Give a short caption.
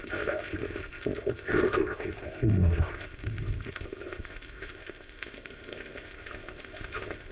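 Muffled underwater sound around a submerged camera: water moving and gurgling, with irregular knocks.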